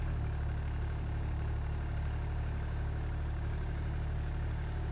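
Excavator engine running steadily, a constant low drone with no change in speed, while the machine is moved to shift the fork attachment's weight onto an undersized pin.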